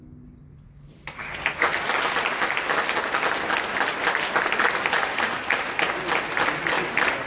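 A faint held note dies away, then about a second and a half in an audience breaks into steady applause.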